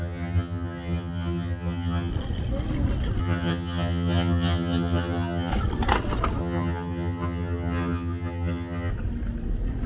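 Busy city street ambience: passers-by talking, over a steady low rumble of traffic, with a brief clatter a little past halfway.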